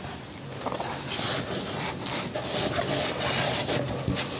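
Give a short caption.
Hands handling a hardcover book, its cloth-covered spine and boards rubbing and rustling against the fingers, with a few light clicks.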